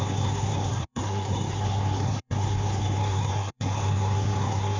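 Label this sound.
baler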